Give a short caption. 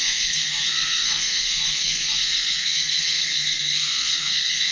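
Steady night chorus of insects: a dense, high, pulsing chirring without a break.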